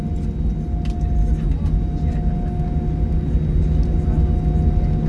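Cabin noise of an Airbus A321 rolling on the runway after touchdown, heard from a seat over the wing: a steady deep rumble from the wheels and airframe with a steady engine hum on top.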